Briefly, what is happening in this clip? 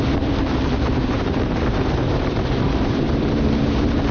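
Wind rushing over an action camera's microphone while riding a KTM Duke 390 at road speed, with the bike's single-cylinder engine droning steadily underneath.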